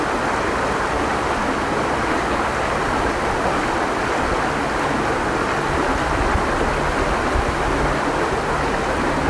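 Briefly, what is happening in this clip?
Steady rain, an even hiss.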